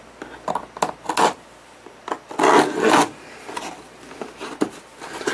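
A cardboard retail box for a sustain pedal being opened: a few short knocks and scrapes, then a longer rubbing scrape about two and a half seconds in as cardboard slides against cardboard.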